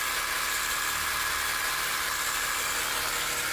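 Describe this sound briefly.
Multilaser 12 V mini air compressor running steadily as it slowly inflates a very low car tyre.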